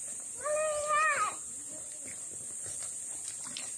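A dog whining: one short, high-pitched cry that rises at the end, about a second in.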